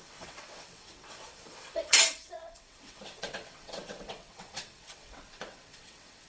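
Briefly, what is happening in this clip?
Kitchen dishes and utensils being handled on a table.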